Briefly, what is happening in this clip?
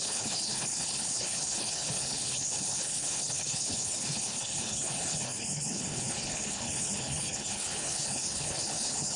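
Gas torch flame hissing steadily as it heats the cast-iron body of a bent Record 010 rebate plane, softening the metal so the bend can be straightened.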